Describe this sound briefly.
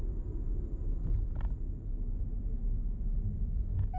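Car driving: a steady low rumble of engine and road noise, broken by a few short sharp clicks.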